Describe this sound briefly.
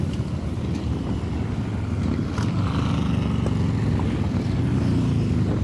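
A procession of cruiser and touring motorcycles riding past, their engines running in a continuous low exhaust note that swells and eases as each group goes by.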